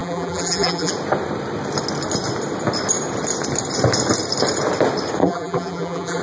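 A cat's paws and body thumping and scuffing irregularly on a fabric sofa cushion as it spins after its tail, with the loudest thump about five and a half seconds in.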